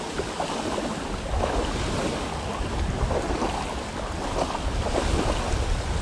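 Wind buffeting the microphone over the steady wash of surf.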